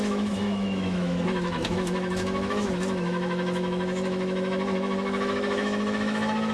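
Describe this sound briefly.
Toyota Corolla AE86 Levin rally car's four-cylinder engine, heard from inside the cabin, running hard at high revs at full throttle.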